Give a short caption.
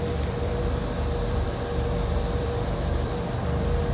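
Low, steady rumble of an EMD SD9 diesel locomotive's engine running, with a constant high insect trill over it.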